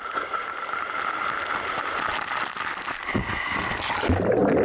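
Water rushing down a water slide under a sliding rider, a steady spraying hiss, ending about four seconds in with a plunge into the splash pool, where the sound turns muffled and low.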